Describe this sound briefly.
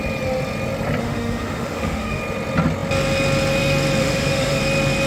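JCB 3DX backhoe loader's diesel engine working under load, with a steady whine that wavers in pitch as the hydraulics move the arm. A few short knocks come from the bucket and soil.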